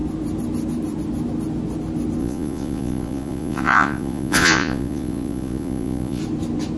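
Chef's knife cutting through a rolled coil of scallion pancake dough on a wooden cutting board: two short cutting sounds about three and a half and four and a half seconds in, the second louder and sharper as the blade meets the board. A steady low hum runs underneath.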